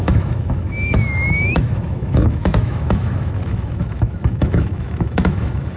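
Aerial fireworks shells bursting in quick, irregular succession: sharp bangs over a continuous low rumble. A brief whistle, rising slightly in pitch, sounds about a second in.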